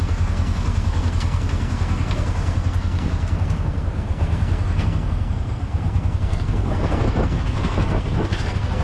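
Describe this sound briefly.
A tuk tuk's small engine runs steadily under way, heard from the open passenger seat: a low drone with a fast, even pulse that holds steady throughout.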